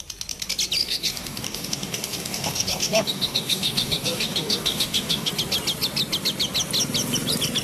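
Caged lovebirds chattering: a fast, unbroken run of high, shrill chirps, about six or seven a second, which grows louder and busier about three seconds in.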